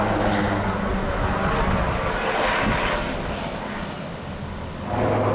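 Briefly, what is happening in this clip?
Propeller aircraft engines droning.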